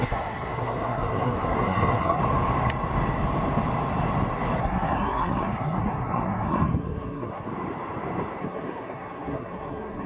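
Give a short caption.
Double-stack container freight train's wagons rumbling along the rails as the tail of the train moves away.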